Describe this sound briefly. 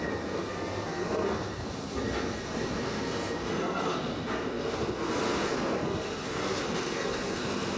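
Freight train's container and tank-container flat wagons rolling steadily past, wheels rumbling and clattering on the rails.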